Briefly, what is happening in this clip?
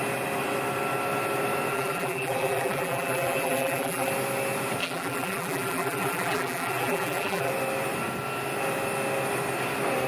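Heavy scrapyard demolition machine running steadily, its high hydraulic whine rising and falling as it works on a bus body.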